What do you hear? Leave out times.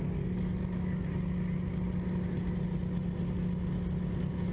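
Demolition derby car's engine running steadily, heard from on board.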